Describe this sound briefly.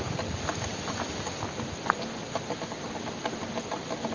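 A steady watery hiss with many light, scattered taps and clicks through it.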